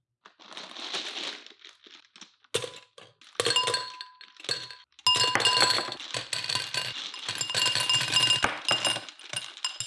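A bag of gumballs poured into a glass gumball-machine globe: a dense, continuous clatter of balls hitting the glass and each other, with the glass ringing. It builds from about three and a half seconds in and stops shortly before the end.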